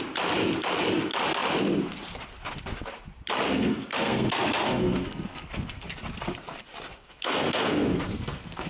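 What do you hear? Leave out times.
Walther PDP pistol firing through a practical-shooting stage: quick strings of shots in clusters, with short pauses between them, each shot ringing off the surrounding concrete walls.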